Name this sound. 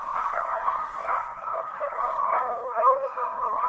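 hound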